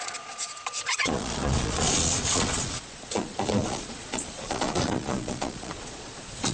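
Small hand screwdriver driving M3 countersunk screws into a 3D-printed PLA riser: scraping and clicking as the screw turns, mixed with the plastic parts being handled. It starts about a second in, after a quieter moment of light handling.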